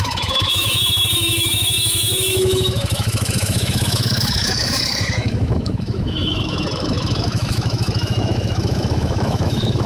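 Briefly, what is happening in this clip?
Busy city street traffic: vehicle engines keep up a loud, steady low rumble.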